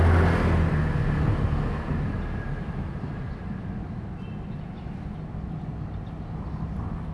in the railroad crossing, Bird call, Traffic sound, The train passes by
Zoom H2n MS+ XY